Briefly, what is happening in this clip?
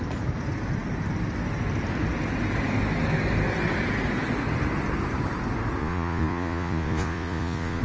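Street traffic: motorbikes and cars passing with their engines running, swelling as each goes by.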